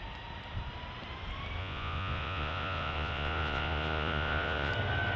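Boeing 757's jet engines spooling up for takeoff: a whine that climbs steadily in pitch from about half a second in as the engine noise grows louder.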